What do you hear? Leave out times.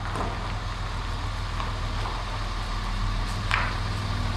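Mercedes-Benz W108 sedan's engine running as the car pulls in and stops, growing louder as it comes close.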